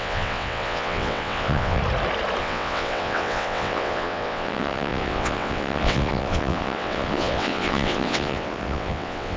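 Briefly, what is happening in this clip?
Fast river current rushing and splashing around a fishing kayak as it drifts through choppy water.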